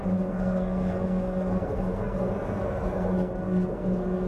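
Driverless airport people mover running through a tunnel, heard from inside the car: a steady electric hum with a few held tones over the rumble of the car rolling along the guideway.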